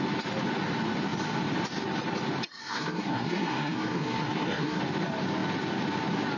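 Airliner cabin noise: the steady rush of engines and airflow, with a thin steady whine above it. The sound cuts out for a moment about two and a half seconds in, then carries on.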